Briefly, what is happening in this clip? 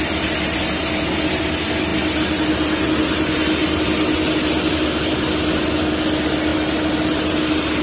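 Shaktiman sugarcane harvester running at work, a steady machinery drone with a constant hum from its engine and the elevator discharging chopped cane.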